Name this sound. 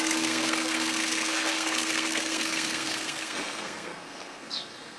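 church bell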